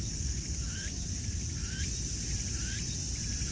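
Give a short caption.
Outdoor insect chorus: a steady high trilling hiss of insects.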